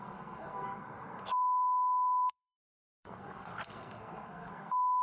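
Two censor bleeps, each a steady single-pitch beep about a second long, used to redact the body-camera audio. The first comes about one and a half seconds in and the second near the end, and each is followed by a short dead silence where the sound is muted. Between them is the faint open-air noise of the body-camera microphone.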